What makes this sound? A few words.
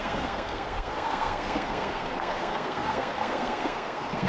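boat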